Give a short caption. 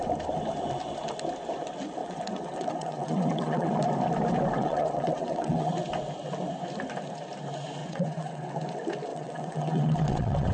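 A scuba diver's regulator breathing, heard through a GoPro's underwater housing.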